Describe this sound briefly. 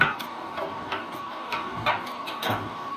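Bearing outer race being pressed into a mini lathe's cast-iron headstock with a shop press: a run of irregular sharp clicks and ticks as the steel race is pushed down its bore. A steady high hum runs underneath.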